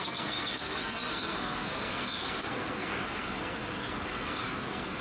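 Steady, faint outdoor background noise with small birds chirping now and then: short, high calls scattered throughout.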